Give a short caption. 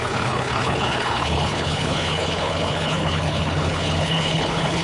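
Cummins six-cylinder diesel engine of a 1998 International 2554 dump truck idling steadily.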